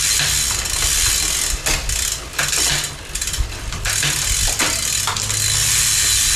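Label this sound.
bicycle freehub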